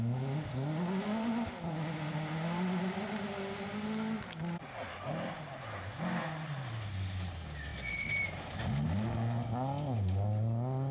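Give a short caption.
Rally car engines revving hard on a gravel stage, the pitch climbing, dropping and climbing again with each gear change and lift as the cars power through a corner one after another.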